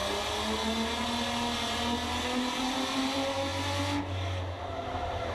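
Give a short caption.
Race car engine heard from inside its stripped cockpit during a lap of a short oval. The note climbs on each straight and falls away as the throttle is lifted for the turns.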